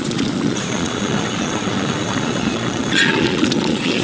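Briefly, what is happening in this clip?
Thick tamarind-tomato masala gravy bubbling in a large iron kadhai over a gas burner, with a steady low rushing noise throughout. Boiled eggs are dropped into the gravy in several wet plops and splats.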